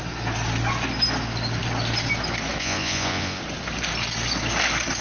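Hyundai tracked excavator's diesel engine running steadily, with scattered knocks and clatter of debris as it works the rubble of a collapsed building.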